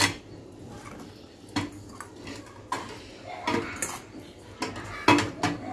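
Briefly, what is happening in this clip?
Stainless steel bowls, plates and a fork clinking and knocking on a counter as eggs are handled in a steel bowl: about ten separate clinks, a few ringing briefly.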